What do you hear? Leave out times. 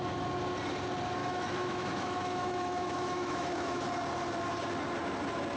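Freight train's diesel locomotives rolling past close by.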